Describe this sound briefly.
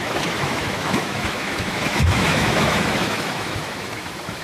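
Small waves washing in over the shallows and rocks at the shoreline.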